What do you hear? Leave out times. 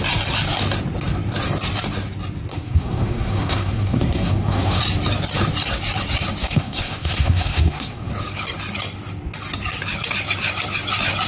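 Wire whisk beating egg yolks and corn flour in a metal saucepan: fast, continuous clicking and scraping of the wires against the pan's sides and bottom, with a few short pauses.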